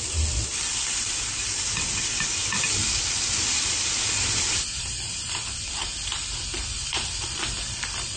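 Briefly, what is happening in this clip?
Raw pork slices sizzling on a hot ridged grill plate.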